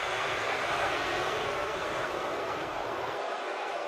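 A steady rushing noise with no distinct events; its deepest part drops away about three and a half seconds in.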